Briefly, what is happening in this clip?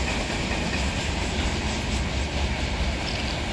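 Freight train wagons rolling past: a steady loud rumble of steel wheels on the rails, with the clickety-clack of wheels over the rail joints.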